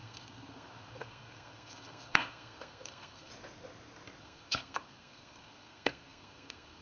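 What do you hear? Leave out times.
Scattered small clicks and taps from a circuit board and soldering iron being handled while pins are soldered.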